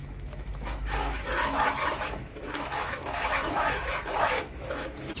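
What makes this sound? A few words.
spatula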